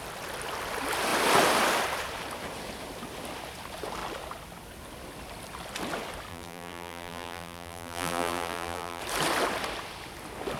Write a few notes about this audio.
The sound of the sea in the morning recorded with Zoom H2n